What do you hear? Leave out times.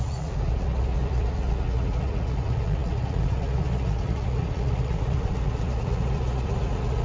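A 2020 Freightliner M2 106 truck's engine idling steadily.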